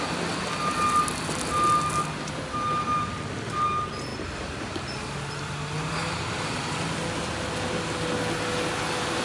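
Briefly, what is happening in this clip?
Hagie self-propelled sprayer's diesel engine running as the machine moves.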